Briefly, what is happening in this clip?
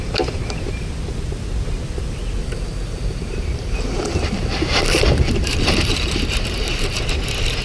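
Scattered sharp clicks and knocks from a baitcasting rod and reel being handled and cast.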